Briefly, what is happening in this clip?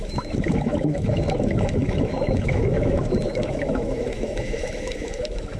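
Underwater sound of a scuba diver's breathing.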